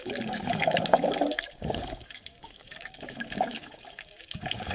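Water rushing and gurgling in uneven surges.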